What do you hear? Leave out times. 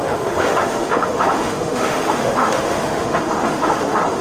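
Wheels of a 7.5-inch gauge ride-on miniature train rolling along the track: a steady rumble with clickety-clack clicks at the rail joints, coming in irregular runs. The rails are welded but not across the top of the joints, so each joint still clicks like jointed track.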